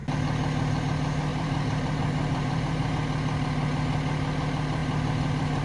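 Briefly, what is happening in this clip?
Fire engine idling.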